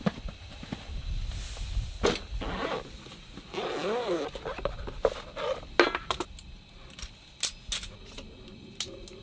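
Rustling of bedding and fabric as a person moves off a camp cot, with a squeaky creak about halfway through, then a run of sharp metallic clicks and rattles as a folding metal stand is opened out.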